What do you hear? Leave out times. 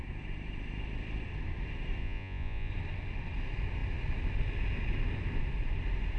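Motorcycle engine running while riding, picked up by a helmet camera together with steady wind and road noise.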